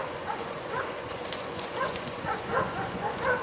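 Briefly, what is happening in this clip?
Steady road and wind noise from a slow ride along a street.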